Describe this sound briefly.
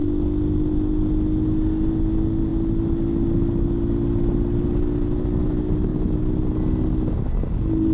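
Mondial RX3i Evo's single-cylinder engine cruising at highway speed under heavy wind rush on the microphone.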